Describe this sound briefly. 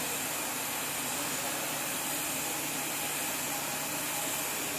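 Steady mechanical drone and hiss with a constant low hum while a TIG arc burns on a 316 stainless steel pipe weld. It is unbroken and even throughout.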